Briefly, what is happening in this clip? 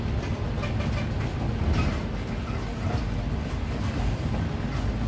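Ride noise of a city bus on the move: a steady low rumble from the engine and road.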